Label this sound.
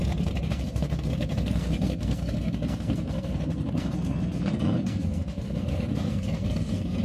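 motorboat engine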